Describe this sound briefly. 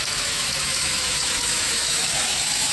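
N-scale model trains running on layout track: a steady rolling hiss of wheels on rail.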